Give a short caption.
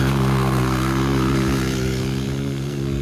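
High-output 140cc four-stroke pit-bike engine of an off-road go kart running hard under throttle while the kart drifts, its pitch dipping and climbing again a few times as the revs change.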